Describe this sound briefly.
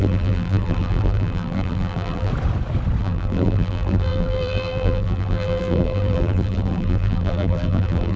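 Steady wind rumbling on the microphone, with water washing past as a Scruffie 16 wooden sailing dinghy moves under sail.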